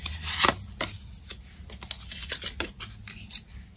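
Tarot cards being handled: scattered soft clicks and rustles as cards are drawn from the deck and laid down on a wooden table.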